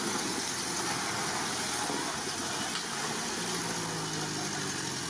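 Off-road 4x4's engine working under load as the vehicle climbs a steep dirt bank, tyres spinning and throwing dirt; a steady engine note comes through more clearly about halfway in.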